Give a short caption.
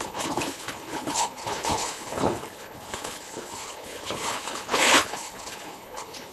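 Cardboard box and packaging being handled: scattered rustles, scrapes and small knocks.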